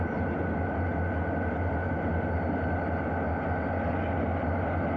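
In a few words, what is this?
diesel locomotive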